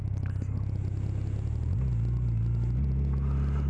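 Yamaha FJR1300 motorcycle's inline-four engine running as the bike moves off slowly, its note stepping up about two seconds in and again at three seconds.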